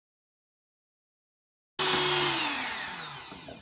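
Silence for the first half, then an electric hand mixer's motor whine cuts in suddenly about halfway and falls steadily in pitch while fading as the motor winds down. The aquafaba has been whipped to stiff peaks and the mixer has been switched off.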